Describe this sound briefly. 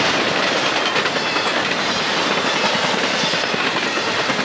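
Empty intermodal well cars of a long freight train rolling past at speed: a steady rattle of wheels on rail, with thin high wheel squeals drifting in pitch now and then.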